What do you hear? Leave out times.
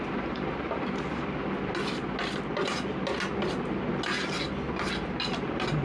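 Metal spoon scraping and clinking inside a round steel container as the last of the noodles is scraped out.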